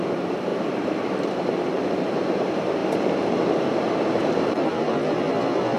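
Steady road noise from inside a moving car: engine drone and tyre hum that grow slightly louder.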